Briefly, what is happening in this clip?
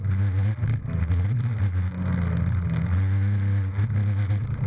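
Jet ski engine running at speed, its pitch rising and falling several times as the throttle is worked, with water rushing and spraying alongside.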